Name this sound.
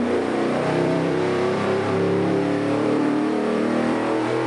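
V8 engine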